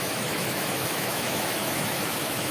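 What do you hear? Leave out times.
Water pouring steadily into a pool, a constant rushing like a small waterfall.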